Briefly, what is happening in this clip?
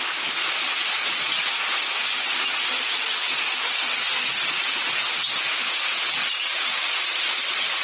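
Heavy rain with hail pouring onto a brick courtyard and corrugated roof sheeting: a steady, dense hiss with a few scattered sharper ticks.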